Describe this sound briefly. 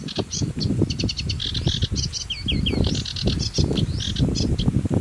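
Close rustling, clicking and crackling as roasted shellfish are handled, peeled by hand and eaten. Birds sing throughout.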